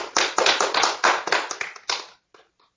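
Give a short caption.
Audience applauding.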